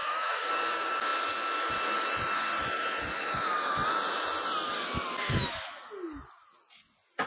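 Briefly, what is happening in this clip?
Corvan K9 Pro cordless stick vacuum running on a thick shag carpet.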